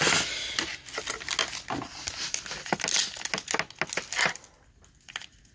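Foil wrapper of a Donruss Optic football card pack and loose trading cards being handled: a run of short crinkles and light ticks that dies away about a second before the end.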